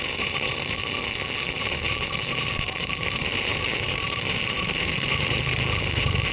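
Arc of a Tenya Smart MIG 265 welder laying a continuous MIG weld bead: a steady sizzling hiss, with one sharp pop about two and a half seconds in.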